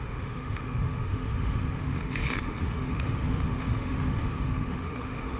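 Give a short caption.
Jet ski engine running at speed, a steady drone with water and wind rushing past.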